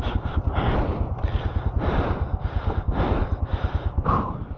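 Heavy, rhythmic breathing, about one breath a second, over the low, steady pulsing of a Yamaha TW200's single-cylinder four-stroke engine running at low revs.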